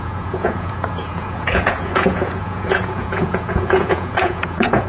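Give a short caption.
Toy train set clattering: irregular plastic clicks and clacks over a steady hum.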